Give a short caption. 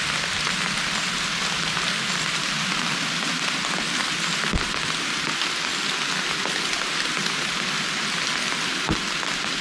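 Steady rain falling on the trees and pattering on an umbrella held overhead.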